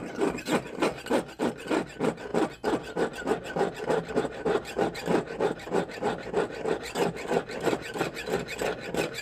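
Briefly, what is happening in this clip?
Jeweler's saw (Haymaker saw frame) blade stroked rapidly back and forth against the edge of a metal strip, used like a file to take down the remaining line.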